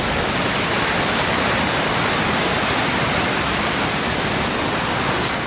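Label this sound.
creek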